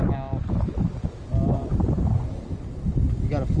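Wind buffeting the microphone in a low, uneven rumble, with a man's voice breaking through in short snatches.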